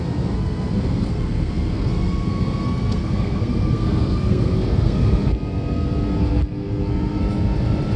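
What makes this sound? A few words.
jet engine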